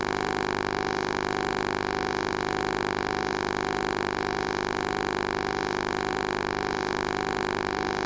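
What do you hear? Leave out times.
Steady electrical hum and buzz of many fixed tones, unchanging throughout.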